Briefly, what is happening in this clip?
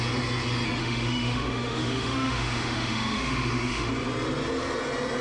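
Benchtop table saw motor running and ripping wood strips, its pitch sagging and recovering as boards are fed and falling away as the blade winds down.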